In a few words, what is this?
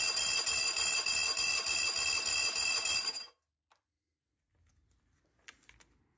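outboard motor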